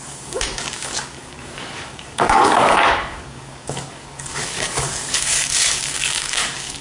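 Grill parts and packing being handled in a foam-packed cardboard box: a loud rustle with a knock about two seconds in, then softer rustling and a sharp click near the end.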